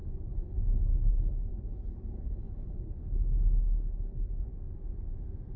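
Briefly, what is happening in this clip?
Car driving on a city road: a steady low rumble of engine and tyre noise, with a few brief swells and faint hisses.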